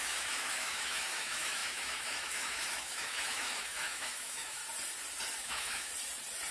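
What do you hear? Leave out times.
Heavy hurricane rain pouring down, a dense steady hiss that swells and eases in level.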